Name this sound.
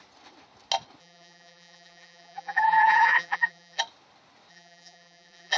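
chicken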